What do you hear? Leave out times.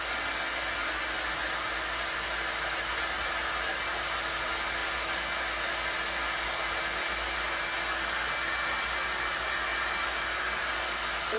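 Small handheld hot-air dryer blowing steadily, with a constant motor hum and whine. It is drying a fresh coat of white PVA paint on a wooden box.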